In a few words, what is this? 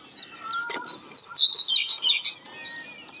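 songbird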